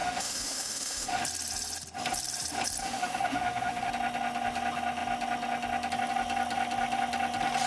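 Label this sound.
drill press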